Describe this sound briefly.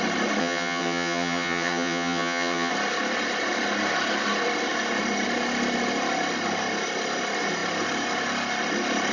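Small benchtop metal lathe running steadily, its motor whining.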